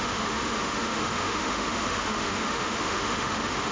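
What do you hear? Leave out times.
High Speed Train with Class 43 diesel power cars running along the platform: steady engine and rail noise.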